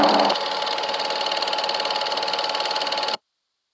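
Film projector running: a fast, even mechanical clatter with a faint steady tone, which cuts off abruptly about three and a half seconds in.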